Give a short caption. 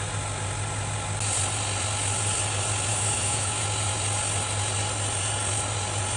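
Steady electrical hum with a whirring background.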